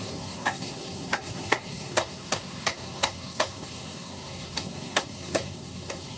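Light, sharp taps, two to three a second at an uneven pace with a short pause about three and a half seconds in, over a steady low hum.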